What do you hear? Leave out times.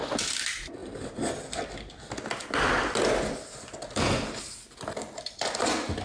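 Cardboard box being opened by hand: a box cutter slitting the packing tape, the flaps tearing free and being folded back, in a run of irregular rustling and ripping noises.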